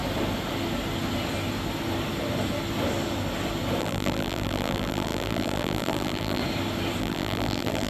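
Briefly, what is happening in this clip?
Electrolux Professional WN6-14 commercial front-loading washer in its rinse cycle, its drum turning the wet laundry over with a steady mechanical hum.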